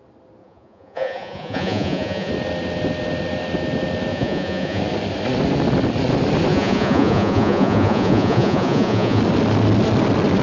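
Blade 350 QX quadcopter's electric motors starting up about half a second in with a steady whine, then running hard for takeoff, the propeller wash rushing loudly over the microphone. The sound cuts off suddenly near the end.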